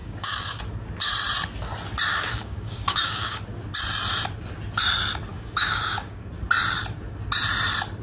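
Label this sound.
lorikeet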